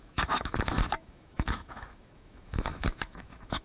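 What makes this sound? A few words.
handling noise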